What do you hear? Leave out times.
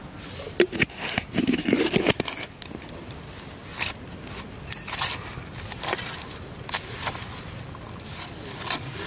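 Hands mixing and kneading flour into a dough in a stainless steel plate, with irregular scraping and rustling against the metal.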